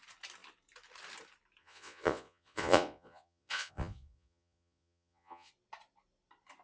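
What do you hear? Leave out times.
Scattered kitchen handling sounds: a tall plastic blender cup and plastic food containers being set down and knocked on a countertop and lids being opened, with some rustling between sharp knocks that come at irregular times.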